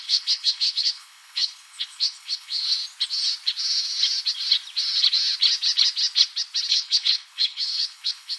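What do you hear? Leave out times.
Yellow-breasted apalis calling.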